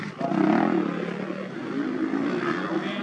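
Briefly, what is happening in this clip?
Motocross bikes running on the track, their engine pitch rising and falling, with voices mixed in throughout.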